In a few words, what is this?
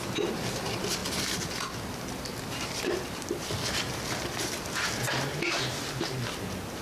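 connecting rod cap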